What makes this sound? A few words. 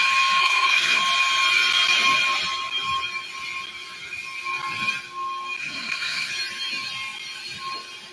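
machine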